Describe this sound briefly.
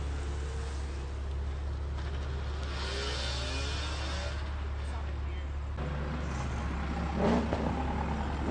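Cars accelerating away one after another, their engines revving up and down.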